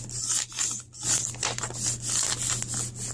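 Peeled wax crayon rubbed back and forth over paper laid on a leaf: a scratchy scraping in quick, uneven strokes, about three a second.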